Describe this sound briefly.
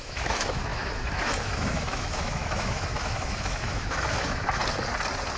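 Wind buffeting an action camera's microphone on a mountain bike riding down a dirt trail, with tyres rolling on dirt and frequent rattles and knocks from the bike over bumps.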